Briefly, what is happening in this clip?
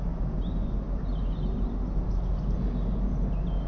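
A steady low rumble, with a few short, faint high chirps above it.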